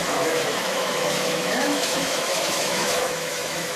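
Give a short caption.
Comfyer 2-in-1 cordless stick vacuum running as it is pushed over a rug: a steady motor whine over the rush of suction.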